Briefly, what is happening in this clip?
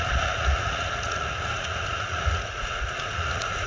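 Wind rushing over the microphone and skis hissing over groomed snow on a downhill run.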